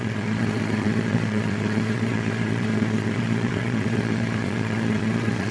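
Steady low hum of a car engine idling, heard from inside the cabin.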